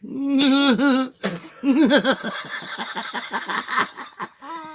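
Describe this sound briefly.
A woman laughing hard.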